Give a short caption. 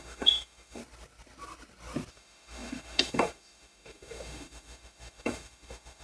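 Scattered light clicks and knocks at irregular intervals.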